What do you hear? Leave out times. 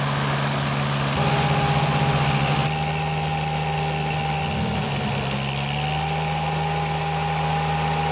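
Engine and flail mulcher of a remote-controlled Berti E-Trail tracked mower running steadily while mowing, the sound changing abruptly several times between clips.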